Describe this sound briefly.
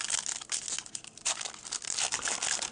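Foil wrapper of a 2009 Donruss Classics trading card pack being torn open and crinkled by hand.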